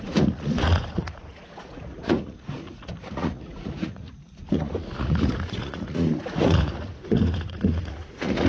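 An alligator being hauled over the side of a small metal boat: water splashing and sloshing, with irregular knocks and thumps against the hull.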